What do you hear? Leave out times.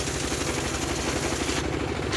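Homemade engine-driven circular sawmill ripping a very hard log lengthwise: the engine runs steadily under the noise of the blade cutting.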